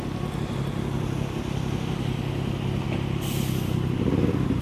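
Motorcycle engine running steadily at road speed, picked up by a helmet camera together with wind and road noise on a rain-soaked road, with brief rushes of hiss about three and a half seconds in and again near the end.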